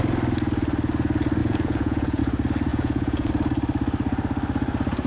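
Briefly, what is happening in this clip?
Quad (ATV) engine running steadily while riding along a dirt trail. Its note stays even.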